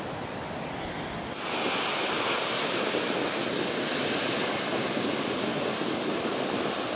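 Ocean surf breaking and washing, with wind rumbling on the microphone at first. About one and a half seconds in, it turns abruptly to a louder, steady wash of breaking waves and whitewater, which drops back near the end.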